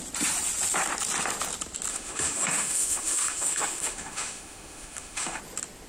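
Paper book pages rustling and flapping as a kitten paws and bites at them: a string of faint, irregular crinkles and scratches, the loudest about two and a half seconds in.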